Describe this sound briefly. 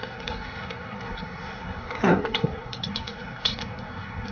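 Small metal clicks and taps as the float-bowl screws are started on an S&S Super E carburetor.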